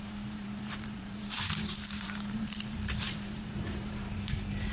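Footsteps crunching and rustling through dry weeds and grass, loudest about one and a half seconds in, over a steady low hum.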